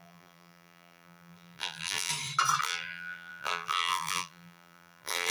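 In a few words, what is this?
steel plate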